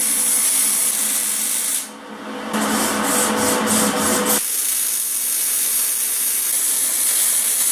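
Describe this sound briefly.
MIG welder arc burning on steel sheet metal, a steady hiss in long runs broken by abrupt cuts between clips.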